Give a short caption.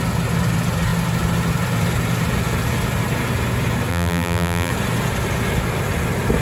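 CLAAS Lexion 760 TT combine harvester working through wheat: its Caterpillar C13 diesel engine drones steadily under load along with the running of its cutting and threshing gear.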